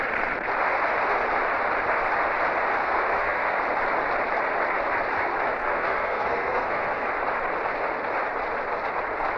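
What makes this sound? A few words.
applause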